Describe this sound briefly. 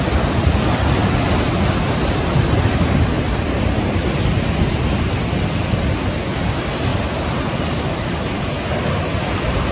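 Ocean surf breaking over a rocky shore: a steady, continuous rush of white water with no single crash standing out.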